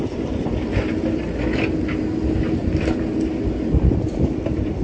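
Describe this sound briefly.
JCB backhoe loader's diesel engine running steadily, with scattered clicks and knocks of stones.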